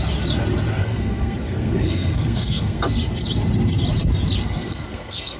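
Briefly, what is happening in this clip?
Small birds chirping over and over over a steady low rumble.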